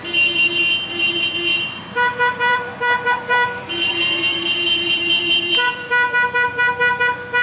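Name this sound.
car horn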